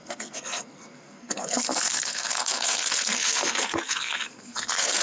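Plastic shrink wrap on a hockey card box crinkling and crackling as it is torn and pulled off, after a few light taps of the box being handled. There is a dense burst of crackling lasting about three seconds, then another short burst near the end.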